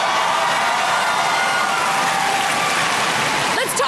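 Live audience applauding and cheering, a steady dense clatter of clapping with voices mixed in.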